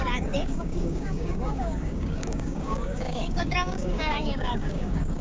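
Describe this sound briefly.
Steady low rumble of a moving bus's engine and road noise heard from inside the cabin.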